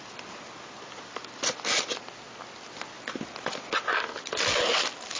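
Plastic wrapping on a trading-card box being crinkled and torn open by hand: a short crackling burst about one and a half seconds in, scattered clicks, and a longer rustle near the end.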